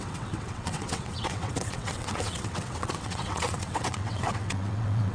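Hooves of a mare and her foal walking on a dirt paddock: irregular sharp steps and scuffs, thickest in the middle. A steady low hum runs underneath and grows louder near the end.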